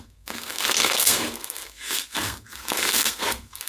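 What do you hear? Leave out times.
Floam, slime packed with tiny foam beads, being pressed, folded and stretched by hand, giving irregular bursts of crunchy crackling.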